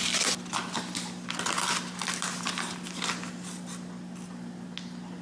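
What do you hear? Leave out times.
Crinkly wrapper of a yuzu mochi package being untied and opened by hand. The crackling rustle comes in four bursts.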